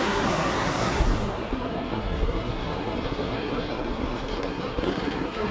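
Waves breaking on a sandy beach, with wind buffeting the microphone. There is a brief knock about one and a half seconds in, after which the sound is duller.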